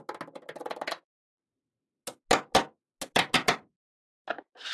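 Small magnetic balls rattling for about a second as a sheet of them is bent and folded, then, after a pause, a quick run of sharp clicks as the balls snap together into place, with a few more clicks and a brief scrape near the end.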